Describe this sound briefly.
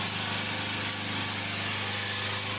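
Hydraulic power unit of a forklift solid-tyre press running, its electric pump motor giving a steady, even hum.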